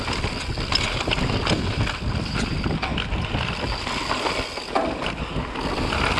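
Wind buffeting the camera microphone over the tyres rolling on a dry dirt trail during a fast mountain-bike descent, with scattered short rattles and knocks from the bike over rough ground.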